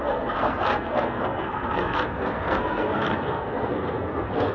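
Su-27 jet fighter's twin afterburning turbofan engines heard in flight: a loud, steady jet noise with repeated short crackles.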